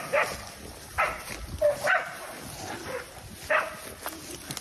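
Hunting dog barking, a series of short, sharp barks, about six over the first four seconds, the loudest a little after two seconds in.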